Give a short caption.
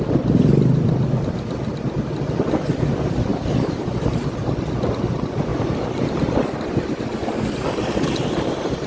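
Wind buffeting the microphone on a moving first-generation Yamaha NMAX scooter, over the steady running of its single-cylinder engine and road noise.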